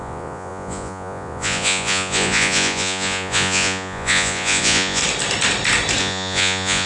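Laptop keyboard being typed on: irregular runs of quick key clicks that start about one and a half seconds in.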